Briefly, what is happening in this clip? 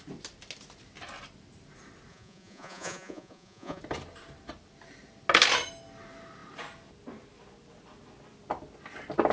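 Small benchtop drill press running and drilling holes in a hardwood block: a steady motor whine with the bit cutting.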